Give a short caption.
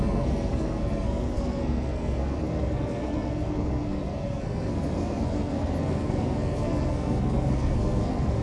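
City bus driving, heard from inside the cabin: a steady engine drone with road noise.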